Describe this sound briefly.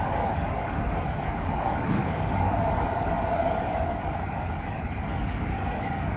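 Keikyu 1000 series electric train running along the line, heard from the driver's cab: a steady rumble of wheels on rail with a wavering whine over it.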